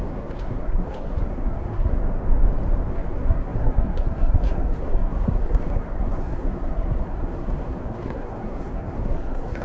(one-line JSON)
{"title": "Partenen, Partenen, Österreich - Stausee kops", "date": "2019-06-03 11:22:00", "description": "Aussenaufnahme; Schritte durch Schneematsch; Rauschen des Stausees.", "latitude": "46.97", "longitude": "10.11", "altitude": "1813", "timezone": "Europe/Vienna"}